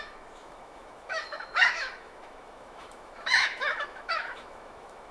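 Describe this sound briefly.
Thick-billed parrots giving repeated alarm and contact calls, some singly and some in quick runs, over background wind noise.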